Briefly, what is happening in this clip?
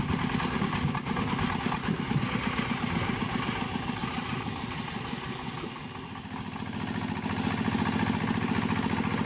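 Công nông farm tractor's single-cylinder diesel engine running continuously.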